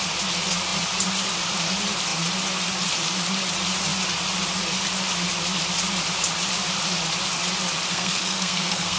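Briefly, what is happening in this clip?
Steady rain falling, an even dense patter of drops that keeps the same level throughout.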